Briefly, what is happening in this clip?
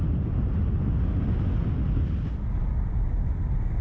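Wind rushing over the microphone of a camera mounted on a paraglider in flight.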